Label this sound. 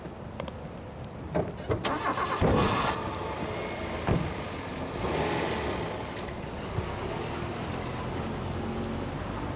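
car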